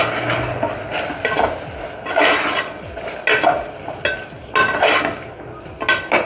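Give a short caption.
Metal spoon stirring chunks of mutton in thin masala gravy in a pressure cooker, scraping and clinking against the pot in irregular strokes, some leaving a brief metallic ring.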